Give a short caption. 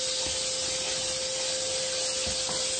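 Prestige Typhoon 05 wet-and-dry vacuum cleaner with a 1200-watt motor running with a steady whine while its nozzle rubs and knocks across a car's dusty floor carpet.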